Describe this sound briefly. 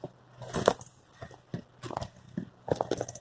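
Footsteps crunching on dry fallen leaves and twigs: a scatter of irregular, fairly faint crunches and crackles.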